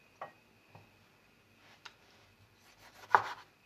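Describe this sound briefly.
Knife cutting cherry tomatoes on a wooden cutting board.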